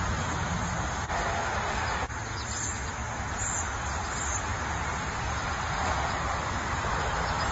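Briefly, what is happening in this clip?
Steady outdoor background noise, a low rumble and hiss, with faint insect chirping.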